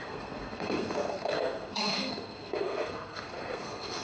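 A handful of sharp knocks and clatters, about five in two seconds, over a low murmur of voices in a room: objects being picked up and handled.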